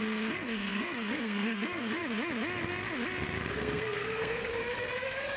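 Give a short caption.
Radio-controlled Arctic Cat model snowmobile's motor whining as it is throttled up and back off several times.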